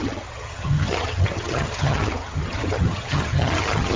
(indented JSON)
{
  "title": "Gembloux, Belgique - Strange bubbles",
  "date": "2015-01-18 17:45:00",
  "description": "In an underground mine, a very strange bubbles system, in a water tank. This is natural and this comes back naturally every 50 seconds. But why ??? In fact, it was funny.",
  "latitude": "50.51",
  "longitude": "4.72",
  "altitude": "166",
  "timezone": "Europe/Brussels"
}